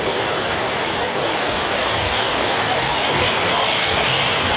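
Rushing, churning water of a strong-current water-park river, heard close at the water surface, slowly growing a little louder.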